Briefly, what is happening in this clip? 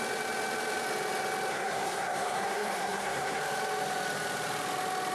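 1995 Honda Accord engine running with a steady whining tone.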